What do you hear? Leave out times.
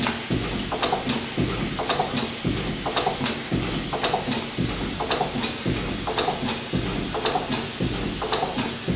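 1923 R. Wolf steam engine running at a steady pace, with an even, rhythmic beat of knocks and clicks from its moving parts.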